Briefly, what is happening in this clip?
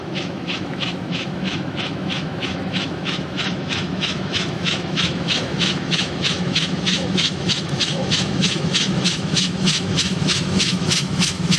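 Steam locomotive approaching under power, its exhaust beats a steady, even chuffing that grows louder as it nears, over a low rumble from the train.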